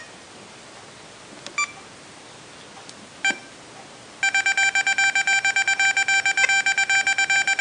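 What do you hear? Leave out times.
XP Deus metal detector remote control beeping as its buttons are pressed through the settings menus.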